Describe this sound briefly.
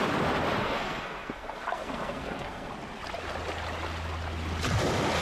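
Small waves breaking and washing up on a sand-and-shell beach.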